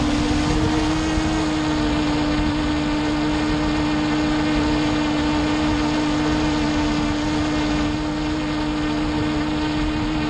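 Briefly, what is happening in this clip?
Hubsan H501S quadcopter's brushless motors and propellers in flight, heard up close from the camera mounted under the drone: a steady buzzing whine whose pitch dips and rises a little a few times as the throttle changes.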